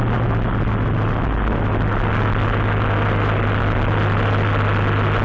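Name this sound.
engine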